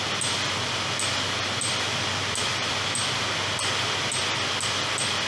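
Computer mouse clicking: about ten faint, sharp clicks at an irregular pace of one or two a second, over a low steady hiss.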